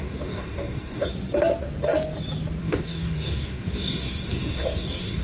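Small birds chirping repeatedly in quick high notes. Three sharp knocks, the loudest sounds, come about a second and a half, two and three seconds in.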